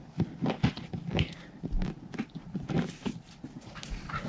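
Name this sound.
timer alarm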